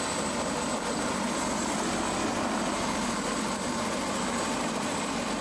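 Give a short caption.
Helicopter running close by: turbine whine over heavy rotor noise, steady and loud.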